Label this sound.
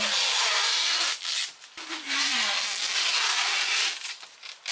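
rubbing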